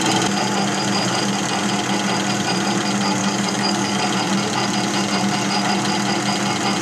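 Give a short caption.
Metal lathe running with its tool taking a 3 mm cut in a spinning plastic roller blank, chips flying off; a steady machine drone.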